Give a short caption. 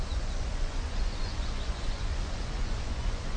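Steady outdoor background noise picked up by a nest camera's microphone: a low rumble under an even hiss, with a few faint, short high chirps scattered through it.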